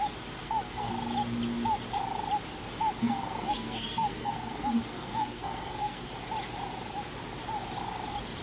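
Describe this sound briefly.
Wild animal calls.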